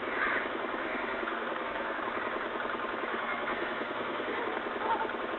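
A faint engine running steadily with a fast, even throb.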